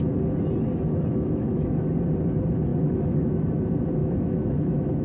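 Airliner cabin noise during a landing: steady engine and airflow noise with an even, low hum. A single sharp click sounds about a quarter of half a second in.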